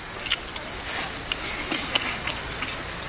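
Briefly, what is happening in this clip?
Crickets trilling in one steady, unbroken high note, with a few light clicks scattered through it.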